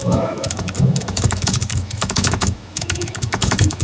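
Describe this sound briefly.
Keys of a handheld scientific calculator clicking under quick presses, in runs broken by short pauses, as a calculation is keyed in.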